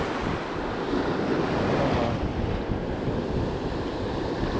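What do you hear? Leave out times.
Ocean surf breaking and washing up the sand at the water's edge in a steady rush, with wind buffeting the microphone.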